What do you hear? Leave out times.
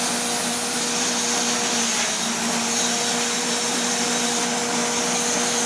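Small petrol engine driving a grass and forage chopper, running steadily with a hum and a rushing whirr from the cutter.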